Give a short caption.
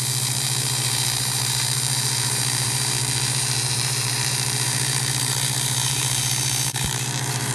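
Electric welding arc on an aluminium tube.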